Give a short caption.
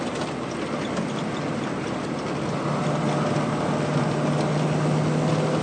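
1965 Morris Minor's four-cylinder A-series engine running steadily while driving, with road noise from the wet tarmac.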